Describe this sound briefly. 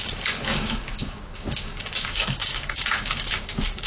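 Candy wrapper crinkling and tearing as it is opened, a run of small irregular crackles.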